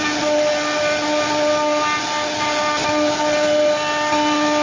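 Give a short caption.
CNC wood router running, a steady tone over the rough noise of the bit cutting flutes into wood, its strength wavering slightly as it cuts.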